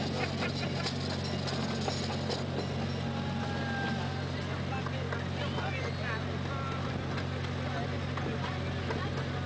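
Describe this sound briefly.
Miniature C.P. Huntington-style park train running steadily, heard from an open passenger car: a constant low engine hum with the rumble of the ride.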